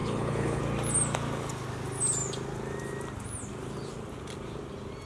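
A motor vehicle engine running nearby, a steady low hum that is loudest in the first two seconds and then fades. Several short, high chirps that slide downward sound over it.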